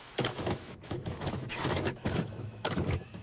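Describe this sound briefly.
Videocassette recorder mechanism loading a tape: a string of clicks and clunks.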